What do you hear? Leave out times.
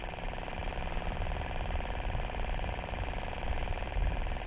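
Wind rumbling on the microphone.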